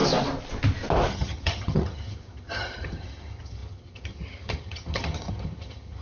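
Two heavy thumps close together, then lighter clicks of a door lock and knob as an apartment door is unlocked and pulled open.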